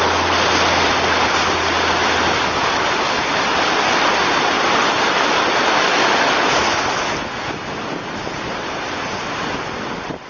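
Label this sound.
river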